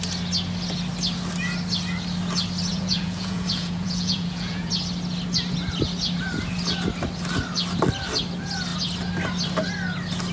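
Birds chirping repeatedly, with a run of short rising-and-falling calls in the second half, over a steady low hum.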